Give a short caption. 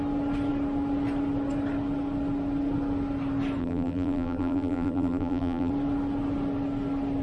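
Concrete pump truck's engine running at a steady, even drone while it pumps concrete through the hose, with a few faint clicks and scrapes from the crew's tools.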